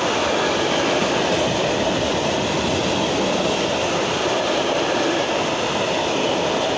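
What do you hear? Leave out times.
Freight train of open-top wagons rolling past at speed, a loud steady rumble and rattle of wheels on rail.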